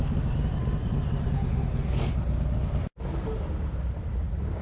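Harley-Davidson V-twin motorcycle engines rumbling at low speed, first the rider's own Road Glide idling, then bikes rolling past. The sound cuts out abruptly a little over two and a half seconds in and comes back at once.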